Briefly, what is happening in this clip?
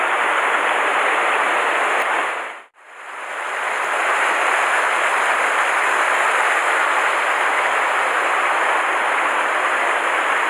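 Mountain stream rushing over a small cascade: a steady hiss of flowing water.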